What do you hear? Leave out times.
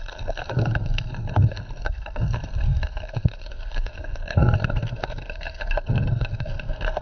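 Muffled underwater noise picked up by an action camera in its waterproof housing while freediving: water rushing and sloshing past the housing in repeated low surges.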